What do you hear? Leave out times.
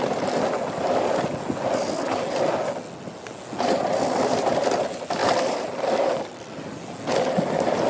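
Downhill mountain bike riding a rough dirt trail.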